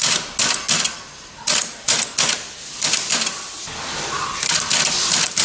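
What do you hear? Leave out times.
Keys of a vintage manual typewriter clacking in quick runs of keystrokes.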